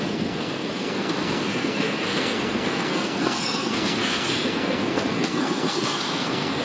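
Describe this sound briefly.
Intermodal freight train's well cars, loaded with double-stacked containers and trailers, rolling past: a loud, steady rumble of steel wheels on the rails.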